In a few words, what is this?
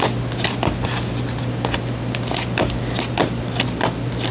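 trading cards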